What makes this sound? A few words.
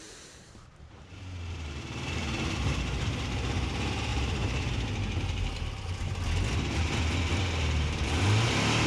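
car engine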